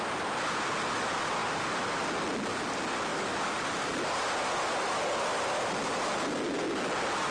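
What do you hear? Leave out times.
Freefall wind rushing over the camera microphone.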